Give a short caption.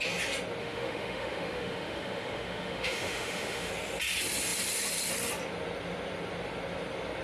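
Flush cycle of a railcar's stainless steel toilet: hissing bursts of rinse water into the bowl, a quick run of sharp clicks.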